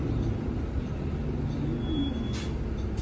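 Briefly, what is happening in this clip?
Inside a 2018 NovaBus LFS CNG transit bus under way: the rear-mounted Cummins L9N natural-gas engine and Allison B400R six-speed automatic drivetrain run with a low rumble and a whine that rises and falls with road speed.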